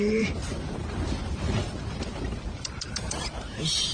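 Steady low rumble of wind and handling noise on the microphone, with nylon tent fabric rustling. A few sharp clicks come about three seconds in.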